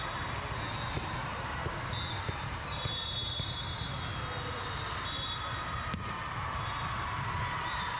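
Din of a large sports hall during a volleyball match: balls bouncing and being struck, with sharp smacks, the loudest about five and a half seconds in, over a steady background noise of voices and play, and short high-pitched squeaks.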